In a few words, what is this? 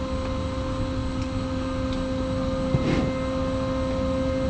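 RC plane motor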